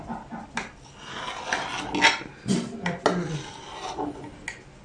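A knife cutting through cake in a glass baking dish, its blade scraping and clicking against the glass in short, irregular rasping strokes.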